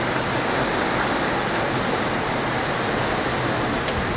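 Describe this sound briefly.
Steady rush of strong wind over a choppy, whitecapped sea, with waves washing.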